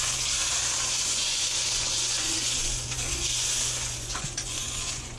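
Smoking-hot peanut oil poured over steamed island goatfish (munu) and ginger, sizzling and crackling hard in a few surges, then dying down over the last couple of seconds.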